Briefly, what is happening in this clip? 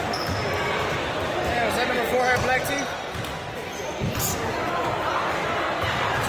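Several basketballs bouncing on a hardwood gym floor during warmups, with short high squeaks now and then, in a large echoing gym.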